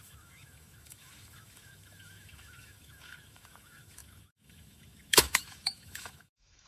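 A homemade PVC-pipe slingshot air rifle fires once about five seconds in with a single sharp crack, followed by a few smaller clicks. Before the shot, a steady open-field background with faint bird calls.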